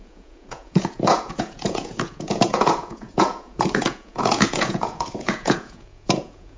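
Plastic speed-stacking cups clattering and rustling as they are handled and stacked right next to the microphone: a rapid run of clicks and scrapes lasting about five seconds, with a sharp knock about a second in.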